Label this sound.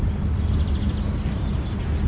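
outdoor ambience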